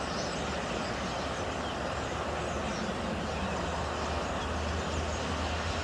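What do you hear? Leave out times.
Flock of common starlings giving faint, scattered chirping calls over a steady low rumble and hiss of background noise.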